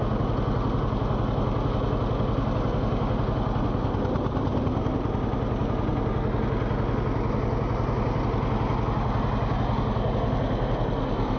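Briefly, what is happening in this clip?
Tractor engine running at a steady speed, an even low beat throughout.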